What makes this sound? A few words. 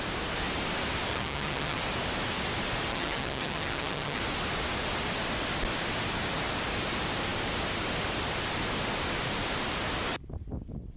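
static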